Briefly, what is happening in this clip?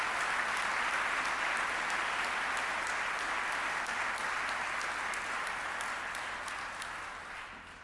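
Audience applauding.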